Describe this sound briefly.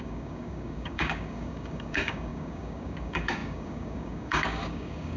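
Keys being pressed one at a time on an Apple //e keyboard: separate sharp keystroke clicks, irregularly spaced with short pauses, as menus and settings are stepped through.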